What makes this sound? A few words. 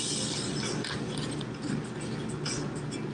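paintbrush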